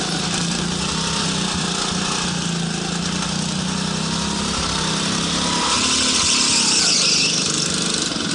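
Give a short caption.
Go-kart engine running under load, its pitch rising and falling again and again as the throttle opens and closes through the corners.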